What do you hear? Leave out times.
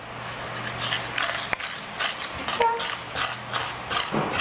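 Metal spoon stirring and scraping against a stainless steel bowl, working condensed milk into powdered milk in quick repeated strokes.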